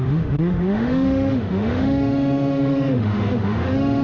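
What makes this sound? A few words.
snowmobile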